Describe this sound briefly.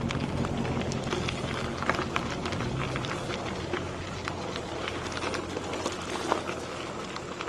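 Mountain bike tyres rolling over a gravel trail, a steady crunch with many small ticks and pops from the stones.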